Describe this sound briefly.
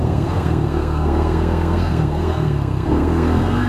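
Small four-stroke single-cylinder pit bike engine (Honda CRF110) revving hard, its pitch rising and falling continually as the throttle is worked.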